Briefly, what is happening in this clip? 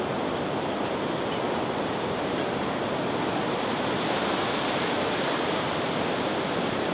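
Ocean surf breaking and washing up a flat sandy beach, a steady rush of waves.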